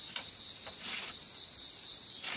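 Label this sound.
mallet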